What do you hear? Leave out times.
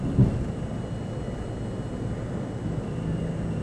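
New York City subway C train running slowly into a station, heard from inside the lead car: a steady rumble of wheels and car body with a faint thin whine.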